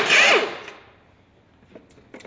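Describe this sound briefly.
Plastic engine-bay parts clicking, knocking and scraping as they are worked loose by hand.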